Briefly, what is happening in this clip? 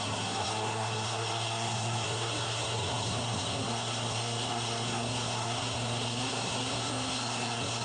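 Unimat 3 mini lathe switched on.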